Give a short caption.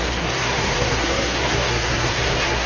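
2006 Chevrolet Silverado's Vortec engine idling steadily, heard close over the open engine bay.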